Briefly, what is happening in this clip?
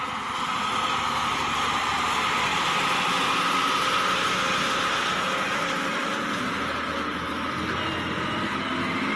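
Diesel farm tractor engine running as it tows a heavily loaded fodder trailer past.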